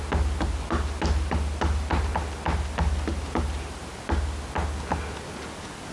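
Round dye ink pad being dabbed repeatedly onto a clear acrylic stamp to ink it: a run of quick, sharp plastic taps, about three a second, that stops about a second before the end.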